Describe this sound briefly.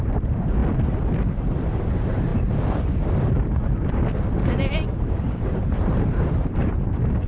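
Wind buffeting a helmet-mounted action camera's microphone at a gallop, with irregular thuds from the horse's hoofbeats and tack underneath.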